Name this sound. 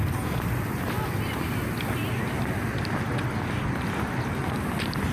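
ambient noise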